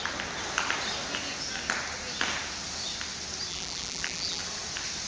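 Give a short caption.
High-pressure water jet from a fire hydrant hose, a steady hiss of spray with water falling through tree leaves like heavy rain, dotted with scattered sharp spatters.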